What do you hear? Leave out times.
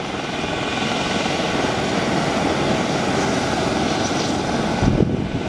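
Pilatus PC-12's single Pratt & Whitney PT6A turboprop engine running during start-up, its propeller turning.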